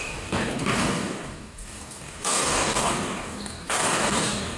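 Badminton rackets hitting a shuttlecock during a doubles rally: a string of sharp hits, each echoing and fading in a large hall. The two loudest come about two and a half and four seconds in.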